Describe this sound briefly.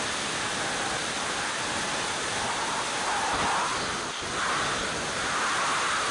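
Steady loud rush of airflow and engine noise picked up by a camera mounted on a jet's wing in flight.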